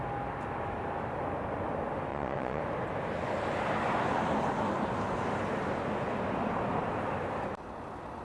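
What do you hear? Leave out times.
Turboprop airliner, an Aer Lingus Regional ATR 72, climbing away after take-off.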